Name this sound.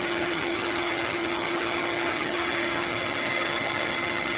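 air blower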